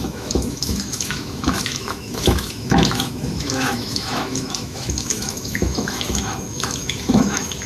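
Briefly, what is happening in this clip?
Hands kneading marinated raw chicken pieces with potato starch and flour in a bowl: faint, irregular wet squishes and sticky clicks.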